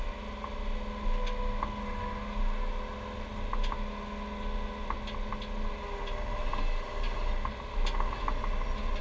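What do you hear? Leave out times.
Takeuchi TB235 mini excavator's engine and hydraulics heard from inside the cab, running steadily while the arm and bucket are worked, with a hum of several steady tones that drop in and out as the load changes. Scattered short clicks and knocks sound over it.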